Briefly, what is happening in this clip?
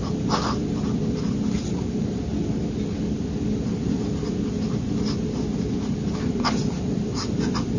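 Steel fountain pen nib scratching faintly across paper in short, irregular cursive strokes, over a steady low hum.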